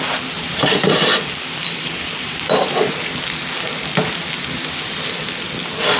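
Burger buns, patties and fried eggs sizzling in a frying pan on a wood stove, a steady hiss broken by a few short clicks and scrapes as a spatula moves the food about.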